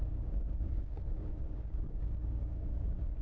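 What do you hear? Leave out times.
Semi-truck's diesel engine and road noise heard inside the cab while cruising at highway speed: a steady, loud low rumble with an even engine hum over it.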